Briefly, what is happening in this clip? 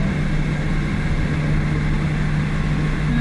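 Glass-bottom boat's engine running steadily, heard from inside the hull: a constant low hum with an even rush of noise over it.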